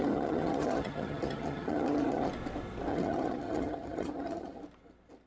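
Pen-holding handwriting robot running in short stretches with brief pauses, its motors working as the pen moves over paper; the sound fades out about four and a half seconds in.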